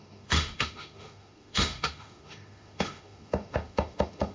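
Chinese cleaver on garlic on a cutting board: two loud whacks as the blade comes down on the cloves to smash them, then a few light knocks. Near the end comes quick, even chopping of the smashed garlic, about four to five chops a second.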